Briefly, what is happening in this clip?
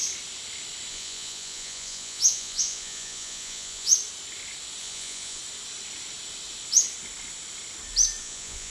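Outdoor natural ambience.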